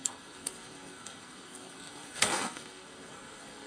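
Hand-picking fruit among citrus branches: two sharp clicks in the first second, then a louder brief rustle about two and a half seconds in.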